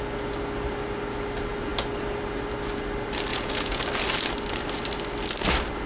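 Clear plastic bag around a packaged jersey crinkling as it is handled, from about three seconds in, then a single sharp knock about five and a half seconds in, over a steady faint hum.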